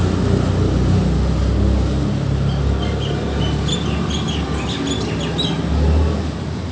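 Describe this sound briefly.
Road traffic rumbling past.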